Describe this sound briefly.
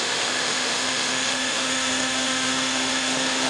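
Ryobi One+ HP impact driver hammering steadily as it drives an 8-inch TimberLOK screw into a wooden log, at an even pitch and level throughout.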